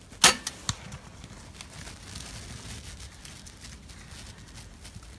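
Crossbow firing: one loud, sharp snap about half a second in, followed by two much fainter clicks.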